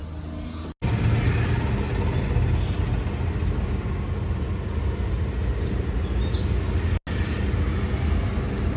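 A Hyundai Creta driving on the road, with a steady low rumble of road and engine noise. The sound cuts out abruptly for a moment about half a second in and again about six and a half seconds in.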